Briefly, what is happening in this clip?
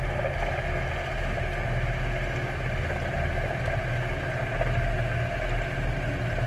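Steady low underwater rumble with a few steady tones above it, heard through a GoPro's waterproof housing submerged in harbour water.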